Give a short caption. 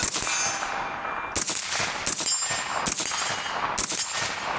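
Suppressed BCM 11.5-inch short-barreled AR rifle firing.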